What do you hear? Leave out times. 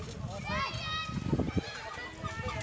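Outdoor crowd voices and children playing.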